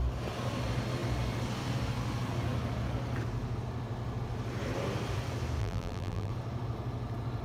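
2010 Scion tC's 2.4-litre four-cylinder engine idling steadily.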